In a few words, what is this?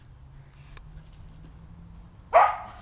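dog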